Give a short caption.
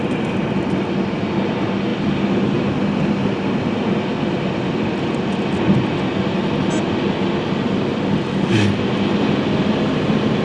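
Steady drone of road and engine noise inside a moving car.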